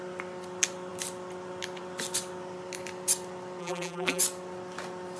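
Scattered sharp clicks and light knocks from hands handling a small spray-painted plywood plate, about ten in all, the loudest and longest about four seconds in, over a steady low hum.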